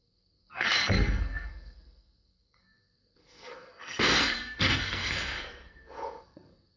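A barbell with bumper plates being snatched: a loud clank and thud about half a second in as the lifter catches it under the bar. About four seconds in it is dropped from overhead onto the floor and hits again as it bounces, the plates clanking, with a smaller knock about two seconds later.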